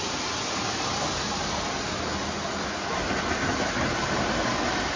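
O gauge model trains running around the layout track, giving a steady rolling rumble and hiss of wheels on the rails.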